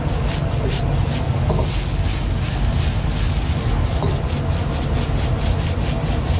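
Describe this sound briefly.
Metal ladle and spatula scraping and knocking against a wok as fried rice is stirred and tossed, over the steady low roar of the gas wok burner.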